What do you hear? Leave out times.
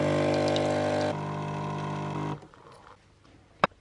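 Capsule espresso machine: clicks as its lever is worked and a capsule goes in.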